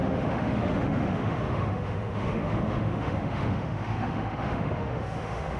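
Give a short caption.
Semi truck's diesel engine running steadily.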